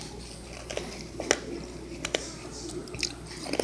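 A few scattered light taps and clicks from small plastic toy figures and a drinking glass of ice water being handled.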